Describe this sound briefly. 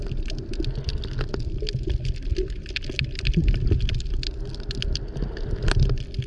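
Underwater sound picked up by a submerged camera: a steady low rumble of moving water with a constant fine crackle of small clicks.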